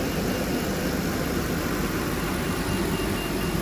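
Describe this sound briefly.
GM 8.1-litre Vortec big-block V8 idling steadily just after being started, running smoothly on freshly installed solid-core plug wires.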